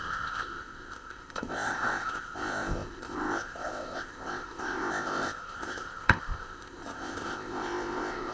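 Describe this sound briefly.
Enduro motorbike engine revving up and down as it is ridden over a dirt trail, its pitch rising and falling with each throttle change.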